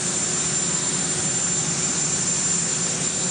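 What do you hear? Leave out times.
Marine One, a Sikorsky VH-3D Sea King, starting up on the ground.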